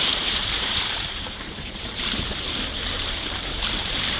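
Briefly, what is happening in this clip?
Wind buffeting the microphone over the steady rush and slap of choppy sea water around a moving boat, with a constant low rumble.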